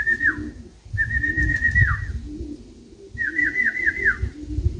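Domestic pigeons cooing, with three high trilled whistles that each end in a falling note.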